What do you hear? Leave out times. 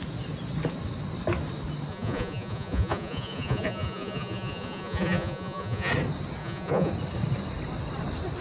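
Insects in the fields: a steady high-pitched drone.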